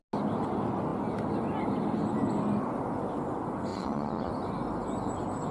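Steady outdoor background hiss with a few faint bird chirps. It cuts out briefly just after the start, at an edit.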